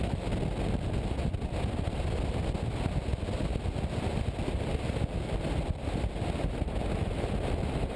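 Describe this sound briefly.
Lithium-converted City-EL electric microcar: its driving noise dies down as it slows.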